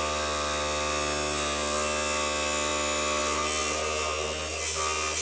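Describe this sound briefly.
HTD lapidary trim saw's electric motor running with a steady hum while its blade cuts into a thunder egg, a hiss over the hum.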